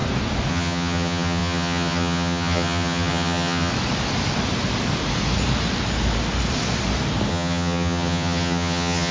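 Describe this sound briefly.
Steady wet-street ambience: an even hiss of rain and tyres on wet pavement over a low traffic rumble.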